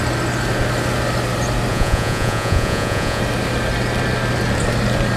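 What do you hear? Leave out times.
Electric blower fan of an inflatable lawn decoration running with a steady hum and hiss.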